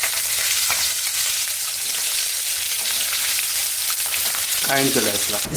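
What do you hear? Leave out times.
Whole fish sizzling steadily as they fry in hot oil in a pan, being cooked until crisp, with the spatula ticking against the pan now and then.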